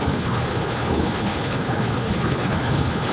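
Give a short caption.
Steady low mechanical hum under an even hiss, unchanging throughout.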